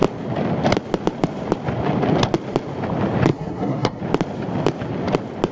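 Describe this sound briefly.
Aerial fireworks display: dozens of sharp bangs from bursting shells in quick, irregular succession over a continuous rumble.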